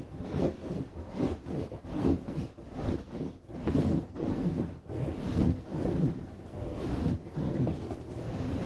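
Large vinyl inflatable ride-on wolf being bounced on: rhythmic rubbing and thudding of the air-filled vinyl, a little over two strokes a second.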